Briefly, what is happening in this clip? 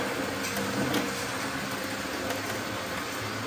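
Small electric motors and gearboxes of radio-controlled construction models whirring steadily, with a few short clicks and knocks.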